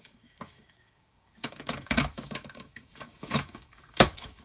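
Plastic knocks and clatter as a Dyson V7 cordless stick vacuum is worked down into its wall-mounted charging dock, ending in a sharp click about four seconds in as it seats and locks in place.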